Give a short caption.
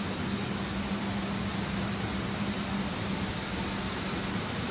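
Steady machinery noise: a low hum over an even hiss, unchanging throughout.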